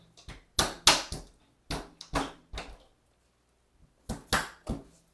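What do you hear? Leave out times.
Sharp knocks from a new vinyl replacement window being struck by hand to seat it in its frame. There are about a dozen knocks in three quick runs.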